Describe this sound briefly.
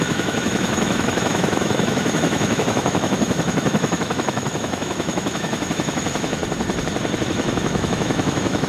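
Boeing CH-47F Chinook tandem-rotor helicopters running with rotors turning: a steady rotor chop with a high whine from the twin turboshaft engines.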